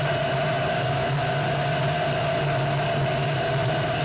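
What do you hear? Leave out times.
Home-built off-road buggy's engine running at a steady cruising speed on a gravel road, a constant drone that hardly changes in pitch.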